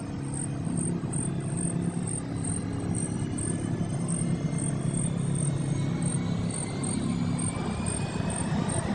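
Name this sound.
cricket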